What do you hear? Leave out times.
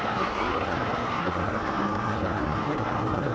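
DN ice boat sailing at speed: a steady, loud rushing noise of its steel runners on the ice mixed with wind, with a steady high hum running through it.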